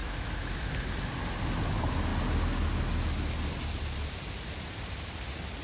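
Steady rushing noise of a rain-fed roadside waterfall running down the rock face, with a low rumble swelling slightly about two to three seconds in.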